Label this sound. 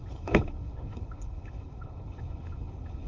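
car door latch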